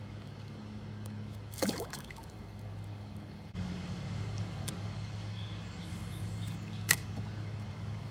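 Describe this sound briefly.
Water splashing and trickling as a bluegill is let go over the side of a canoe.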